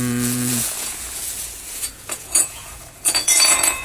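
A man's drawn-out hesitation sound, "uhh", held on one pitch for under a second. Near the end comes a short burst of plastic-bag rustling and metal parts clinking as bagged spare parts are handled.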